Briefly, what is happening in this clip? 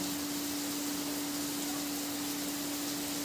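Steady rain falling, an even hiss, with a steady low hum underneath.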